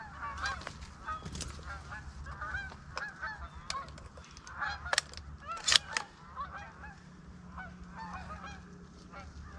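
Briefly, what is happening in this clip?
A flock of geese honking, many calls overlapping without a break.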